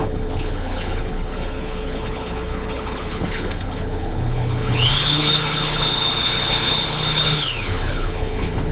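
A small electric motor in an M7 railcar restroom runs up to a steady high whine, holds it for about two and a half seconds, and winds down, over the steady low rumble of the railcar.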